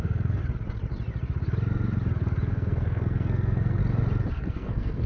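Bajaj Dominar 400's single-cylinder engine running at low speed with a steady, fast exhaust pulse as the motorcycle pulls into a fuel stop. The sound stops abruptly near the end.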